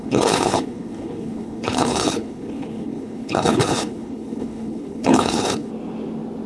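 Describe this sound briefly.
Flux-core (gasless) MIG welder tack-welding 0.8 mm sheet steel at 52 amps.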